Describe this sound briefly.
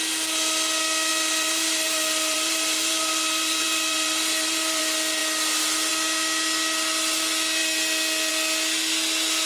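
Router running on a homemade router lathe: a steady, high motor whine over a rushing hiss.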